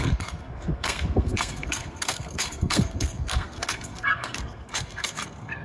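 Sharp, irregular knocks and slaps of exhibition rifle drill, about three a second: boot heels striking the hard court and hands slapping and catching a drill rifle.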